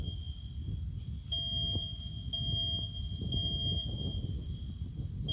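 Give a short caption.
Ceiling-mounted fire alarm beeping a high-pitched tone, short beeps repeating in groups with brief pauses between, over a low rumble.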